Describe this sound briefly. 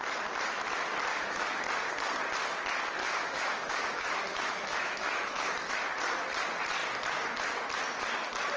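Theatre audience applauding, a dense sustained clapping.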